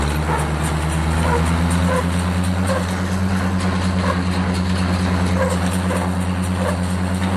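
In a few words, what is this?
tractor engine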